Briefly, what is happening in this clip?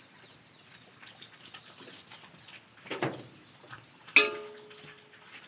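Used cooking oil poured slowly from a metal pot into an aluminium wok, faint.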